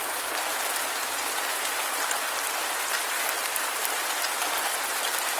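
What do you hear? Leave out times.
Steady rain falling, a constant even hiss with scattered sharper drops ticking through it.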